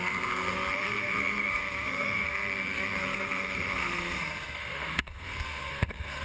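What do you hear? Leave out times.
Racing outboard motor of a stock hydroplane running hard at speed, heard from on board with rushing water and wind.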